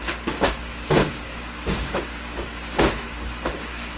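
Several short knocks and thumps of things being handled, the loudest about three seconds in, over a steady low hum.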